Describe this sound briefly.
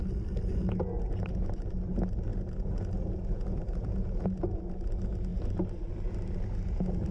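Cyclocross bike rattling and clattering over rough off-road ground, with wind rushing over the microphone.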